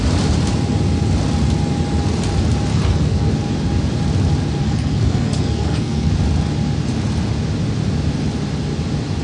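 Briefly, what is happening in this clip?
Airliner's jet engines at takeoff thrust heard from inside the passenger cabin: a loud, steady low rumble during the takeoff roll and climb-out.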